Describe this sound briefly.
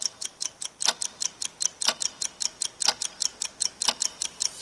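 Clock ticking.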